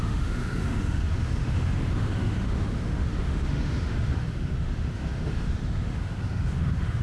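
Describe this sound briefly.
Busy city street traffic: cars, trucks and motor scooters driving past, their engines and tyres making a steady low rumble.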